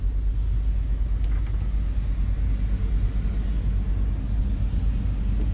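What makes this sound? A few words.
excavator engine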